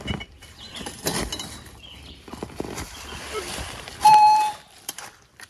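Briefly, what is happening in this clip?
Minelab Equinox 800 metal detector signalling a target.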